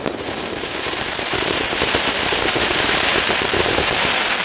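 Forbidden Love "Arch" firework cake firing: a couple of sharp shots at the start, then a dense, continuous crackle from the bursting effects. The crackle builds to its loudest about three to four seconds in and eases off near the end.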